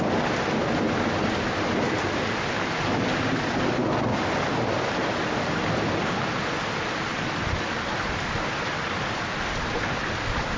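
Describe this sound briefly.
Steady rain falling.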